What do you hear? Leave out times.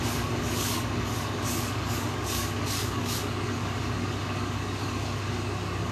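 Electric fan running with a steady hum, just switched on to speed the drying of fresh paint.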